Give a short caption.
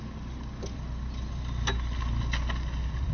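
A car drives past.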